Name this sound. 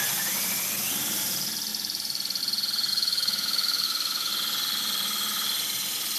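drill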